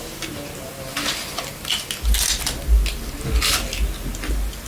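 A person chewing food with the mouth closed: quiet wet mouth clicks and smacks at irregular moments, with a few soft low bumps in the middle.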